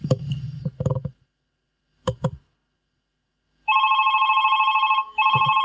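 Librem 5 smartphone ringing for an incoming call: a steady ringtone of several held tones that starts about four seconds in and breaks off briefly before going on. A few short low knocks come before it in the first seconds.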